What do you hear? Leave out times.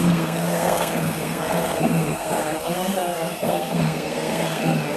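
Cordless Makita drill running a whisk paddle through damp groundbait in a plastic bucket. The motor runs steadily.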